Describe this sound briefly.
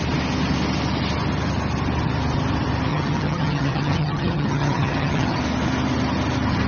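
Pump set running with a steady low machine hum and a faint high whine.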